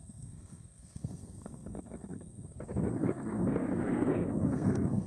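Wind buffeting the microphone. A strong gust builds about two and a half seconds in and lasts a couple of seconds.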